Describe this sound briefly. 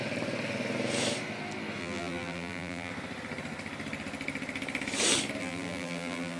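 A motor vehicle's engine running as it drives slowly along, its pitch rising and falling gently with changes in speed.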